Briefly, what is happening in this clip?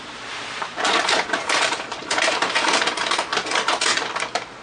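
Trigger spray bottle of isopropyl alcohol pumped in quick runs, short clicking spray strokes in three bursts.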